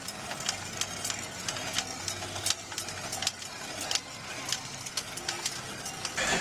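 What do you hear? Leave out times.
Busy restaurant kitchen ambience: indistinct voices over a steady machine hum, with scattered clicks and clatter.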